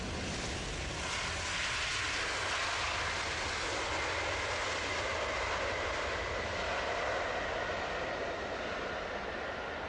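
British Airways Boeing 747-400's four jet engines running as the airliner rolls out along the runway after landing. The sound is a loud, steady rush, with a high whine that comes up about one and a half seconds in and holds.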